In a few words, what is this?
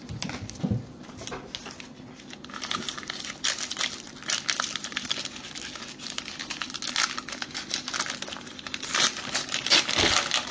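card pack wrapper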